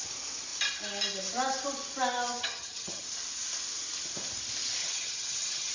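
Fennel and Brussels sprouts sizzling in a hot sauté pan as they are dropped in and stirred, with a few sharp clicks of the utensil against the pan. The sizzle grows fuller and steadier in the second half.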